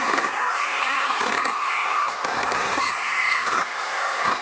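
Battery-powered 40-volt electric chainsaw whining up to speed and cutting dry dead red oak limbs, its pitch dipping briefly several times under load and recovering.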